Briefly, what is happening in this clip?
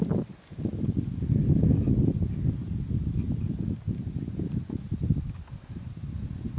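Wind gusting over the camera's microphone.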